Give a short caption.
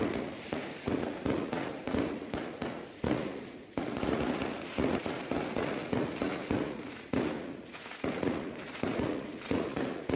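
Fireworks going off in a dense, continuous barrage: bang after bang in quick succession, each trailing off, with barely a pause between them.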